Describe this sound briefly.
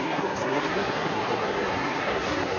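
Tracked demolition excavators running: diesel engines and hydraulics drone steadily with a whine, while a CAT 320F's steel crawler tracks clank and squeal as it drives past.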